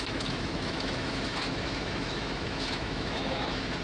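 Steady low rumble of a vehicle engine running, with a few scattered sharp taps of metal tools on a steel slump cone as fresh concrete is filled and rodded into it.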